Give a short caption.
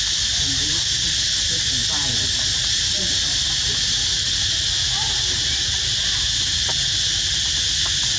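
Steady high-pitched drone of insects, unbroken and even in level throughout.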